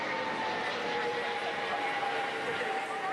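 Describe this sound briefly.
Jet engines of a large twin-engine aircraft flying overhead: loud jet noise with a whine that falls steadily in pitch as it passes.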